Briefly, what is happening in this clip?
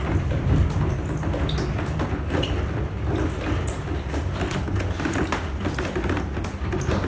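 Rainwater leaking through an old roof skylight, dripping and splashing irregularly into plastic basins below: many quick, uneven drops.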